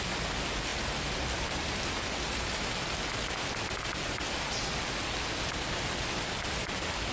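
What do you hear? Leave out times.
Steady rain falling on woodland, an even hiss of drops on leaves and ground.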